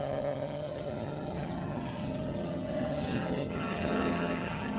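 The engines and propellers of large-scale radio-controlled aerobatic planes running steadily in flight. About three and a half seconds in, the engine note changes abruptly to a different plane's steady note.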